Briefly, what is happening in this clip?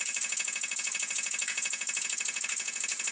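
Metal water pipe and valve chattering with a fast, steady rattle and a faint hum beneath, the kind of vibration set up by water flowing through the fitting.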